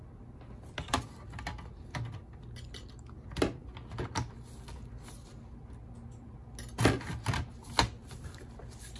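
Scattered plastic clicks and knocks of an HP 15 laptop's bottom cover being set back onto the chassis and handled, in small clusters, the loudest group about six and a half seconds in.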